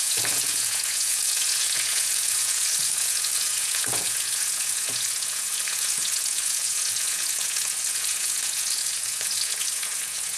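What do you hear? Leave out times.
Hot oil in a kadai sizzling loudly and steadily as sliced onion, garlic and dried red chillies fry in it.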